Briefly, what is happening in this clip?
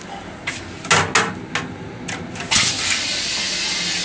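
Clicks and knocks inside the restroom of a Long Island Rail Road M7 railcar, over a steady low rumble.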